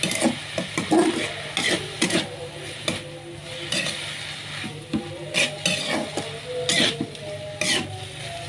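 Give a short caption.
Papaya leaves and anchovies sizzling steadily in a hot pan.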